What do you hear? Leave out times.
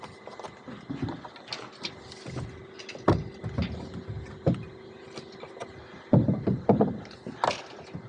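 Scattered knocks and clicks of framing work on an OSB-sheathed wood deck.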